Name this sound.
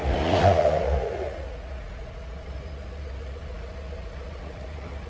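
van engine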